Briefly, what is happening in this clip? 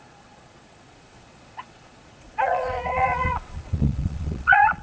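A pack of beagles baying on a cottontail's scent trail: about eight short, ringing bawls from several hounds, with low rumbling noise between them.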